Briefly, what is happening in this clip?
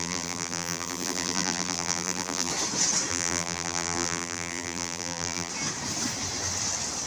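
Freight train rolling past close by: steady rumble and clatter of steel wheels on the rails.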